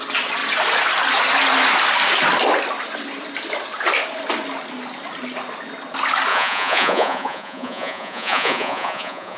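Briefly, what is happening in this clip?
Water splashing and lapping.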